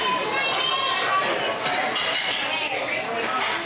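Busy restaurant dining-room chatter with dishes and cutlery clinking, and a toddler's high-pitched voice in the first second or so.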